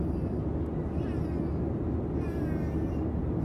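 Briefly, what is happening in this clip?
Steady cabin noise of an Airbus A320 with its engines running, a dense even rumble.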